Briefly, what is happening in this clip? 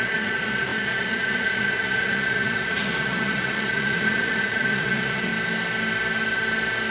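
Steady hum made of several steady tones, its lowest part pulsing unevenly.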